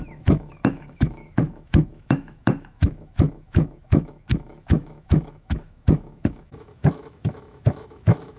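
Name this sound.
mortar and pestle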